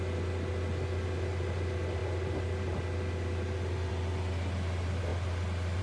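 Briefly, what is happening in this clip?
Steady low engine drone of a side-by-side utility vehicle, heard from inside its cab as it drives along at an even pace.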